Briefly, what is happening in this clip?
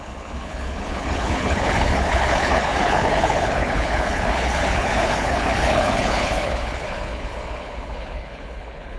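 Virgin Trains express passing through the station on the through line.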